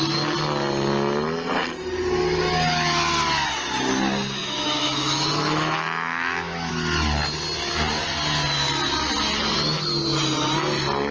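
Align T-Rex 600E radio-controlled helicopter flying aerobatics: the buzzing whine of its rotors and motor, with the pitch rising and falling again and again as it manoeuvres.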